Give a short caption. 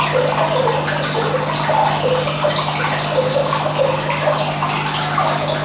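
Dense, irregular pattering of countless tiny ticks and clicks: a swarm of sand hoppers (Talitrus saltator) jumping and landing on a hard terrazzo floor. Under it runs a steady low hum.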